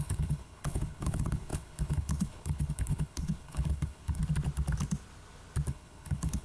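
Typing on a computer keyboard: a quick, uneven run of key clicks, thinning out near the end.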